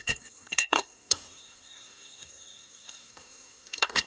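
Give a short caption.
Rapid light hammer taps on a steel drift, driving a press-fit pilot bearing adapter into a steel flywheel's centre bore.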